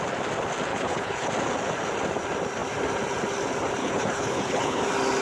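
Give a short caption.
1967 Evinrude Fastwin 18 hp two-cylinder two-stroke outboard running at speed under way, with wind on the microphone.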